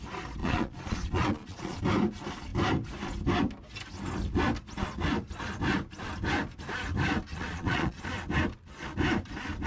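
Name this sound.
handsaw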